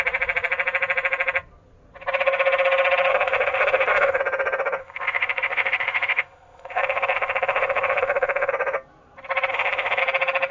Arcosanti, AZ - Arcosanti's Frogs
This recording was made at Arcosanti, a project by Italian architect Paolo Soleri.
The frogs were inside a cement structure that I initially mistook for a trash can. Later I came to realize that the structure was housing the frogs and was itself an angular futurist rendition of a frog.
From Wikipedia: Arcosanti is an experimental town and molten bronze bell casting community in Yavapai County, central Arizona, 70 mi north of Phoenix, at an elevation of 3,732 feet.